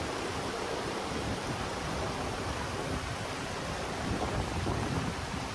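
Wind blowing across the microphone: a steady rushing hiss over a gusty low rumble that swells a little about four to five seconds in.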